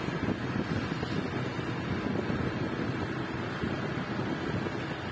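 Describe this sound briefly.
Wind rushing on the microphone over the running engine of a moving motor scooter.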